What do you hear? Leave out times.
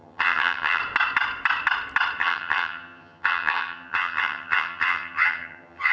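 Hen turkey yelping made on a hand-held turkey call, sounded loudly as a strike call to get a gobbler to answer. It comes in four runs of sharp notes.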